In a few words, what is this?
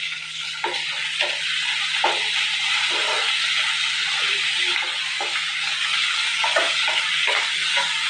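frying food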